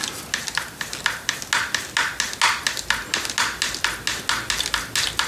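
Hand hex driver tightening a screw into the plastic chassis of an RC car: a string of light, irregular clicks, a few a second.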